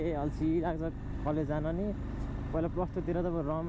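A person's voice in wavering, drawn-out phrases over the steady low rumble of a motorcycle on the move.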